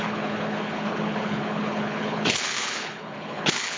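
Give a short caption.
Electric welding arc on steel checker plate: a string of short tack welds, each a brief crackling hiss.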